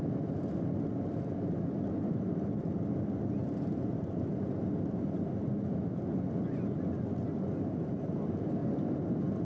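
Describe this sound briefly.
Steady engine and airflow noise heard inside an airliner cabin as the plane taxis, an even low drone that does not change.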